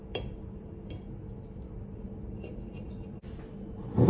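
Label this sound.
dishes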